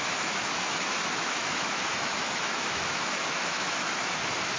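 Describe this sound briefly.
Heavy typhoon rain pouring steadily, a dense even hiss.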